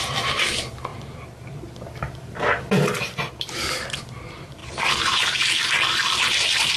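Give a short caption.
A manual toothbrush scrubbing wet through toothpaste foam on the teeth and gums.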